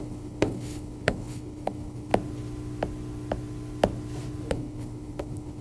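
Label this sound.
stylus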